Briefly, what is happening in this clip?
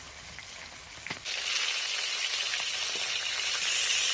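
Snakehead (sol) fish steaks sizzling in oil in a steel wok.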